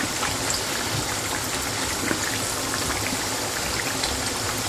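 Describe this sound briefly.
Churros deep-frying in hot oil in a small pan: a steady sizzle with scattered small pops and crackles.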